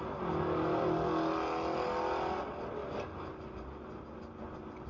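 Car driving on a highway: steady road and engine noise, with a loud, steady pitched tone from about half a second in that stops a little past the middle.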